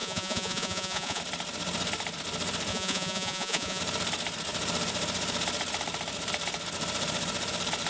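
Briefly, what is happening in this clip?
Teletype Model 37 ASR printing incoming data at 150 baud: a continuous rapid clatter of characters being struck onto the paper, steady in level throughout.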